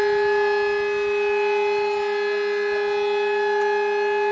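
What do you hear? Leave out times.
Sentry 16V2T-B outdoor warning siren sounding a loud, steady tone on its automatic weekly timer test. The pitch holds level, with only slight swells in loudness.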